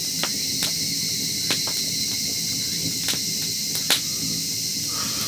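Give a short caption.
Wood campfire crackling, with irregular sharp pops, over a steady high drone of insects.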